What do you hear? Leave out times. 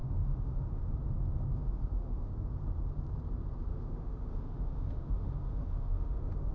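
Steady low rumble of a car driving on a wet road, heard from inside the cabin through a dashcam, with rain in the background.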